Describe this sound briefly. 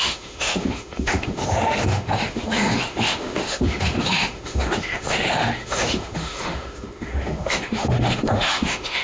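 Two Shih Tzus play-fighting, growling and whimpering at each other in irregular short bursts, over the scuffle of paws and bodies on a padded blanket.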